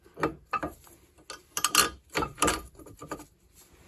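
Irregular metallic clicks and knocks, about eight to ten in all and loudest around two seconds in, as the lower caliper-bracket bolt and bracket are worked into place behind a Volvo S80's front brake rotor.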